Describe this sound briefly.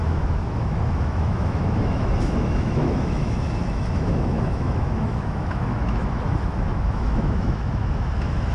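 Steady road traffic: cars and trucks passing close by in the lanes beside the sidewalk, a continuous dense rumble with no breaks.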